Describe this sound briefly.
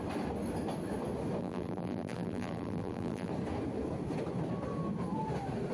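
Passenger train running through a tunnel, heard from inside a coach: a loud steady rumble and rattle of wheels on rail with clicks from the track.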